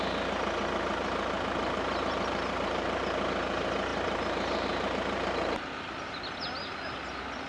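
Steady hum of an idling engine over outdoor noise. About five and a half seconds in it cuts away to quieter outdoor ambience with a few short high chirps.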